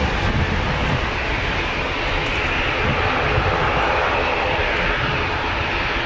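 Airbus A380's four jet engines at high thrust as the airliner rolls down the runway on departure: a steady, loud rushing noise with a low rumble beneath.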